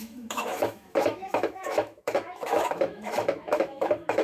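A person talking; the words are not made out.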